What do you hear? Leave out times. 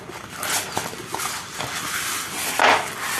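Rustling and crinkling of a rolled diamond-painting canvas being unrolled and flattened by hand.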